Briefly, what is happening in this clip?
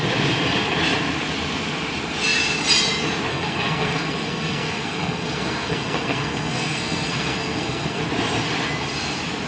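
Double-stack intermodal freight cars rolling past.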